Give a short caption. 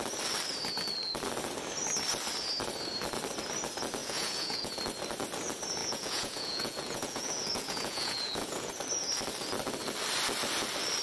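Aerial fireworks bursting in a dense, continuous barrage of crackling and popping.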